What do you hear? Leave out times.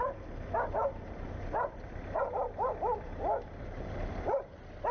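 Street traffic noise.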